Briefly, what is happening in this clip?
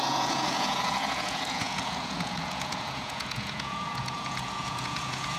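Model railroad freight cars rolling past close by.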